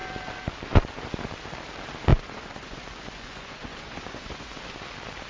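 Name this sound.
gong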